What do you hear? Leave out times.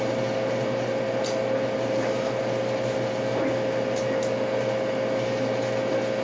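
Steady machine hum with a constant mid-pitched tone, unchanging throughout, with a couple of faint ticks.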